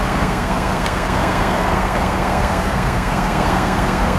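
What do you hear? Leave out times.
Steady rush of creek water running over rocks, with a steady low engine drone beneath it.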